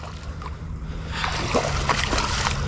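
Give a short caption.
Water sloshing and splashing in two uneven spells, with small knocks, over a steady low rumble.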